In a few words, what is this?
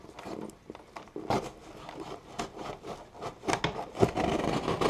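knife cutting cardboard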